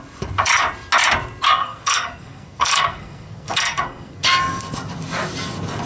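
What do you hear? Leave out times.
Socket ratchet clicking in irregular spurts, with metal clinks of the socket and extension on the nuts of a U-bolt exhaust clamp being tightened.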